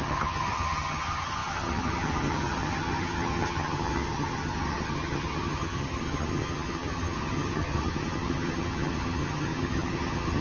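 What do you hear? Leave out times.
Mercedes G320 Cabriolet engine idling steadily shortly after a cold start, heard from inside the cabin.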